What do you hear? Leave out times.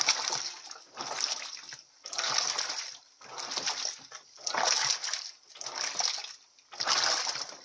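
Electrolux Silent Control 16 kg top-loading washing machine agitating a load of sneakers.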